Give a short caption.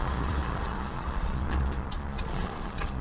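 Wind rumbling on a GoPro's microphone as the bicycle rolls along a city road, with road traffic noise swelling and fading alongside.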